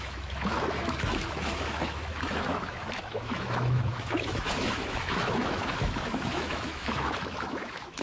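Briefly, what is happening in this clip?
Double-bladed kayak paddle dipping and splashing into the river on alternating sides in a steady rhythm of strokes, over the rush of moving river water.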